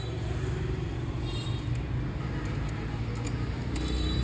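Steady low rumble of motor-vehicle engines, as from nearby road traffic, with a few faint light clicks.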